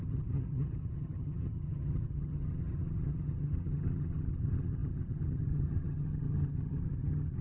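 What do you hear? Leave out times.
Yamaha V-Star 1300's V-twin engine running at a steady cruising speed, heard from on the motorcycle while riding.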